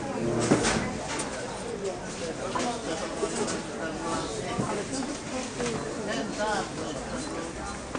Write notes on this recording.
recorded with binaural microphones